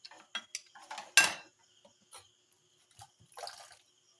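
Dishes being washed in a stainless steel sink: a run of clinks and knocks as a bowl and plate are handled, the loudest about one and a half seconds in, then a short rubbing sound of sponge scrubbing near the end.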